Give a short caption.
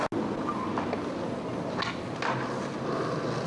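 Skateboard wheels rolling over asphalt and concrete, with a dozen or so sharp wooden clacks of the deck popping and landing spread through.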